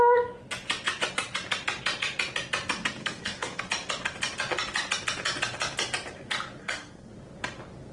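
A person kissing a small chihuahua over and over: a fast, even string of lip-smack kisses, about seven a second for some five seconds, then a few separate kisses.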